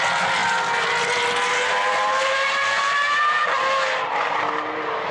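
Former Formula One car's engine at high revs under acceleration, its pitch climbing steadily for about four seconds and then dropping sharply at an upshift. The engine carries on at a lower pitch near the end.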